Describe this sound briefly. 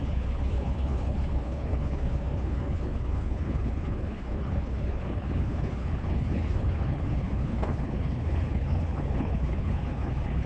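Heavy diesel engine running steadily with a low drone.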